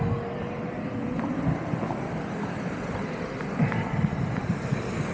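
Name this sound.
traffic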